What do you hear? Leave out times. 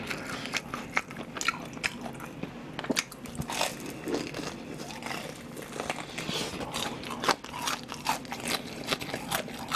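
Close-miked biting and chewing of crispy fried chicken: a steady, irregular run of short, sharp crunches.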